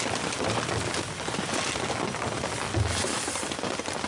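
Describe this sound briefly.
Steady rain falling, a dense patter of drops with scattered sharp ticks and a few soft low thumps through it.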